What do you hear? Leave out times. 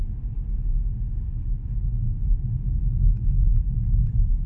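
A car driving along a road: a steady low rumble of engine and tyre noise.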